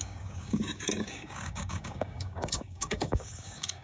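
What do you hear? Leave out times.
Ratcheting screwdriver clicking in quick runs as Phillips-head screws are driven into a metal bracket.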